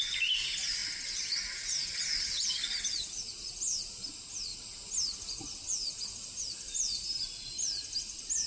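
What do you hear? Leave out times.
A flock of Hume's white-eyes calling.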